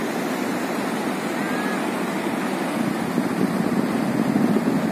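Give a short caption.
River rapids rushing over rocks: a steady, unbroken rush of water.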